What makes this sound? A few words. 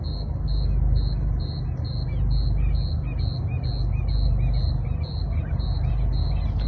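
cricket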